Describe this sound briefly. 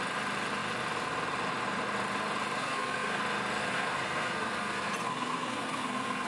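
A steady motor drone, like a small engine running continuously. Its level and tone shift abruptly several times.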